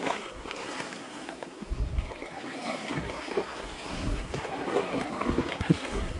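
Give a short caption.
Pontoon boat being rowed downriver: water slapping and lapping against the pontoons, with irregular splashes and knocks as the oars dip, and wind gusting on the microphone.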